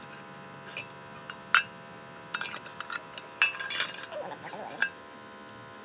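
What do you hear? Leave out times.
Hand hammer striking a small steel workpiece with sharp metallic clinks.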